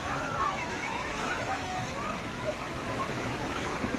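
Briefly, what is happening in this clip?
Steady rush of running and splashing water in a shallow water-park pool, with a babble of children's voices and calls in the background.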